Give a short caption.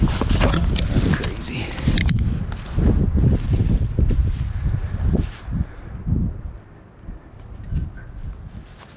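Crackling and rustling of dry leaves, twigs and brush as a person moves through undergrowth.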